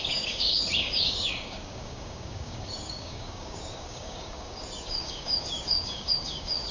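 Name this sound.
sparrow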